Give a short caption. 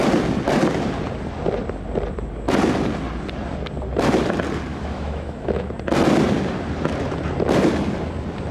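A 50-shot, 1-inch-calibre firework cake firing.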